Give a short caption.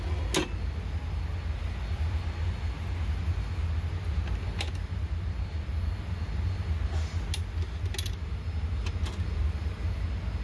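Steady low rumble of an airliner cabin's background noise inside a Boeing 787-8.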